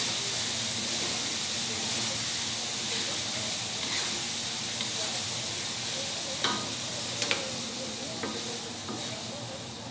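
Salted squid sambal sizzling in a nonstick wok while a wooden spatula stirs it, cooking down until its liquid reduces. There are a few sharp knocks of the spatula against the pan a little past the middle, and the sizzle fades toward the end.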